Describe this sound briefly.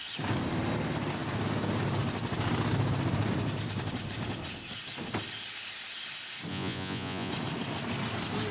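Steam hissing from the 1897 Soame steam cart's engine as it drives off, a loud, steady hiss.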